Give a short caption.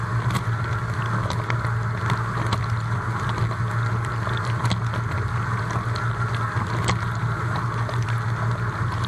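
Dishwasher running mid-wash, heard from inside the tub: the wash pump's steady low hum under the constant rush of water spraying over the dishes and racks, with scattered sharp ticks of spray striking them.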